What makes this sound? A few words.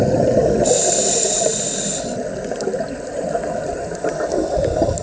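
scuba regulator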